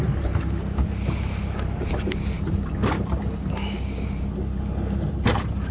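A fishing boat's engine running steadily, a low hum, with a sharp click about five seconds in.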